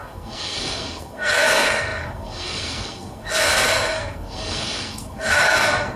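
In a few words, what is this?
breathing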